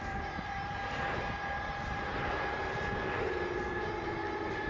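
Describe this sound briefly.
Passenger train running, a low rumble under several steady high whining tones.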